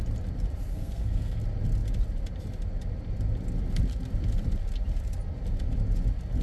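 Jeep driving slowly over a muddy dirt track, heard from inside the cabin: a steady low rumble of engine and tyres with a few faint knocks.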